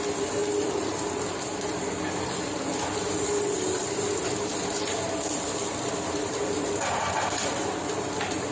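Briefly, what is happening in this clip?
Chopped onions frying in oil in a nonstick kadai, a steady sizzle, stirred with a wooden spatula.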